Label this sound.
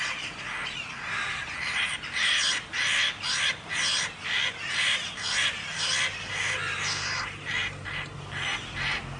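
crow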